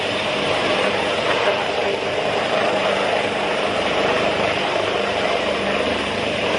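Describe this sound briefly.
Helicopter hovering low, its rotor and engine making a steady drone.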